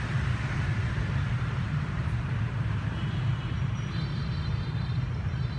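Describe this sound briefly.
Steady low rumble of motor traffic.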